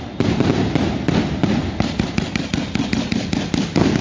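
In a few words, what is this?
firework cake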